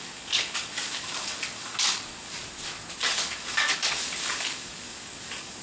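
A cat licking another cat's ear fur: a handful of short, scratchy rasps with quiet gaps between them, the sharpest and loudest about one and a half seconds in.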